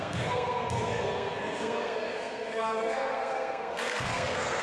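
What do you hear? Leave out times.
Basketball bouncing on a wooden gym floor during play, with players' voices, echoing in a large sports hall.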